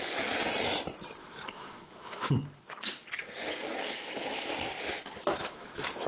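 A person slurping instant ramen noodles from broth with chopsticks: a long slurp of about a second, then a longer one of about two seconds, with short wet chewing clicks between and after.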